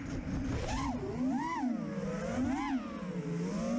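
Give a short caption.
FPV racing quadcopter's brushless motors (Stout v3 on 6S) and props whining, the pitch swooping up and dropping back with repeated throttle punches.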